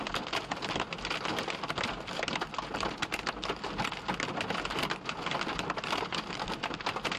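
Large hail, about golf-ball size, pelting the vehicle's roof and windshield as a dense, steady clatter of impacts heard from inside the cab.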